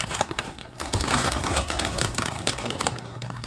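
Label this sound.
chip bag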